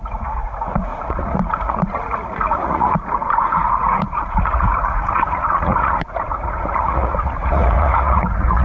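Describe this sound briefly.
Muffled underwater sound picked up by a camera held below the surface: a low rumble and gurgling wash of moving water, with a few sharp clicks.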